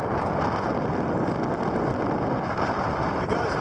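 Steady wind rushing over the microphone of a camera riding on a bicycle speeding downhill.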